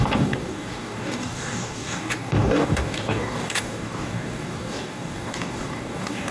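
Metal clicks and clinks from a hand riveter being handled and fitted back together: a short run of knocks just under half a second in, a louder run about two and a half seconds in, then single clicks.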